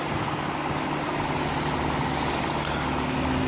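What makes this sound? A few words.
engine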